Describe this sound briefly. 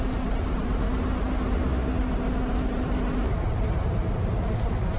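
MSRTC bus diesel engine running steadily under way, heard from inside the driver's cab, with road and tyre noise.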